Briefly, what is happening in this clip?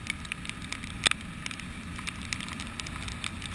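Motorcycle riding on a wet road in the rain: a steady low rumble of engine and road noise, peppered with frequent sharp clicks and patter from raindrops hitting the camera.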